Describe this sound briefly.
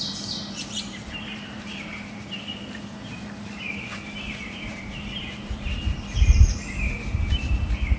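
Small birds chirping and twittering in short repeated phrases throughout, over a faint steady low hum.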